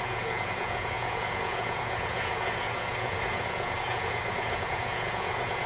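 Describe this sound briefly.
KitchenAid Artisan stand mixer running steadily, its motor humming as it kneads pizza dough that is not yet clearing the sides of the steel bowl.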